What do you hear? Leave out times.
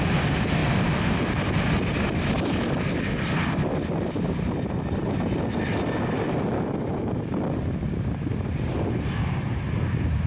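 Boeing 737-800's twin CFM56-7B turbofan engines at takeoff thrust, a steady loud jet rumble during the takeoff roll.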